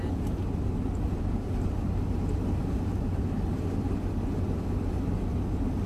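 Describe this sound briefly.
Steady road and engine noise inside a vehicle cruising at highway speed: a constant low rumble.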